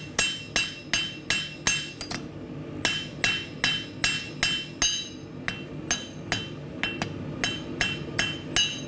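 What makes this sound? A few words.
hammer on anvil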